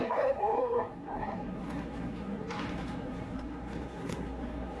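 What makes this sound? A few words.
baby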